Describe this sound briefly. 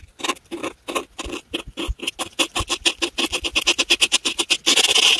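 Close-up crackling and clicking of adhesive tape being handled and pressed onto a steel watch bracelet's links.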